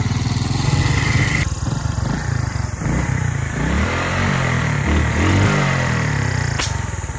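Small commuter motorcycle riding off over a rough dirt track, its engine rising and falling in pitch with the throttle under the load of two riders and luggage. It fades as it pulls away near the end.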